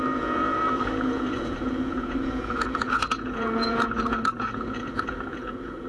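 Mazda MX-6 racecar's engine running hard, heard from inside its stripped-out cabin, with a cluster of sharp rattles and clicks about two and a half seconds in. The engine note eases off near the end.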